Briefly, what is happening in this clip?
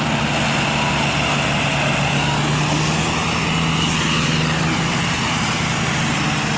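Diesel tractor engines running hard and steady under load: a Massey Ferguson 260 and New Holland tractors chained together, pulling a heavily loaded sugarcane trolley.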